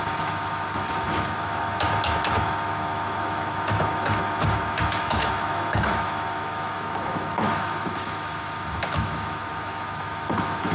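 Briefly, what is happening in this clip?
Computer keyboard keystrokes and mouse clicks, coming sporadically as single clicks and short quick runs, over a faint steady hum.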